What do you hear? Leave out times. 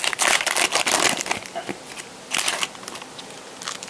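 Foil wrapper of a Topps Chrome trading-card pack crinkling as it is torn open and pulled off the cards.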